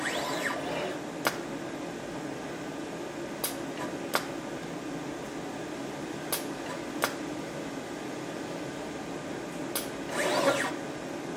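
Japan Unix desktop soldering robot running a soldering cycle: a steady motor whir with several sharp clicks at uneven intervals, and a brief rising-and-falling motor whine near the end as an axis moves.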